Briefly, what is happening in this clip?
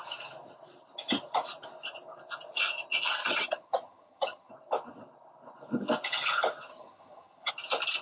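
Fingers pressing and rubbing self-adhesive LED strips down onto a metal reflector panel: irregular short scrapes and rubs.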